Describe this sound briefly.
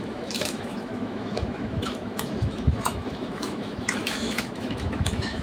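Close-up eating sounds of people eating with their hands: wet smacking and chewing, with fingers tearing puri and squishing it through curry, heard as many small wet clicks.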